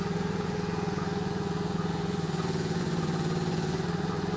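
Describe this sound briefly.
KYMRON YH14 mini excavator's Briggs & Stratton engine running steadily while the boom and bucket are worked, its pitch dipping slightly a few times.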